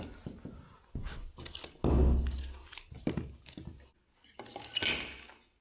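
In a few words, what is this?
thunks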